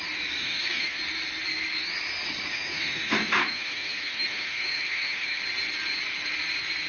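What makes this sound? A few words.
toy helicopter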